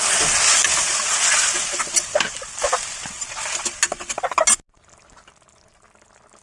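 Tomato purée sizzling in hot oil and spices in a steel kadhai, the hiss dying down while a steel ladle stirs and clinks sharply against the pan. The sound cuts off suddenly just before five seconds in, leaving only a faint hum.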